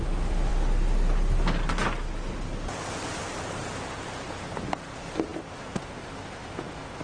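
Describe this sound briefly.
Wind buffeting the microphone over water washing along the hull of a motor yacht running slowly through open water, with a low rumble that swells and fades and a few short sharp knocks.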